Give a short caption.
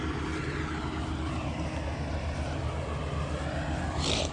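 Crawler rice combine harvester engine running steadily, with a slow wavering, phasing quality. Two brief clicks stand out.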